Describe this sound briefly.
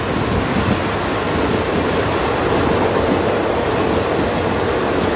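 Express passenger train coaches running past at speed in heavy rain: the rumble of wheels on rails blends with pouring rain into one steady, dense noise.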